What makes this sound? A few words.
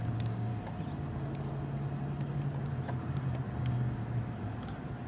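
vehicle engine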